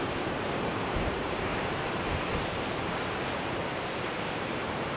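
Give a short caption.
Storm surf from 20-foot seas breaking on a rocky shore: a steady, unbroken rush of whitewater, with brief low thumps now and then.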